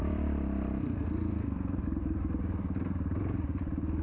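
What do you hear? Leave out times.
Yamaha Raptor 700 quad's single-cylinder four-stroke engine running hard under race riding.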